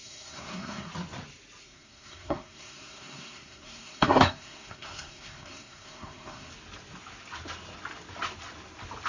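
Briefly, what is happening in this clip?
Kitchen tap running steadily into a stainless steel sink while grass is rubbed and rinsed in a plastic basin, with splashing and a few sharp knocks.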